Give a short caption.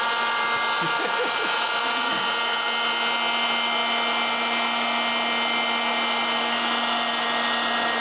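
Popcorn vending machine running mid-cycle: a steady, unchanging motor and fan hum, with a strong low tone under a whine of many higher tones.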